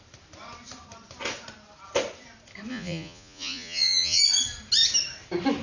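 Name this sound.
puppy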